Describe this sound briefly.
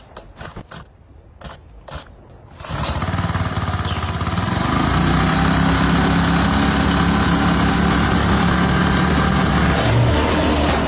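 A few clicks of handling.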